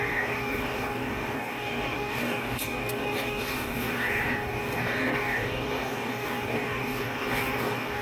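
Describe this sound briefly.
Steady hum of a kitchen appliance's motor or fan running.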